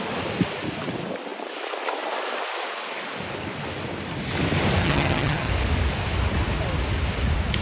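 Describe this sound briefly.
Surf washing onto a sandy beach, with wind buffeting the microphone.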